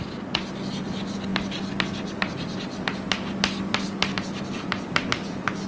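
Chalk on a chalkboard while a word is being written: quick irregular taps and scratches of the chalk tip, a few per second, over a steady low hum.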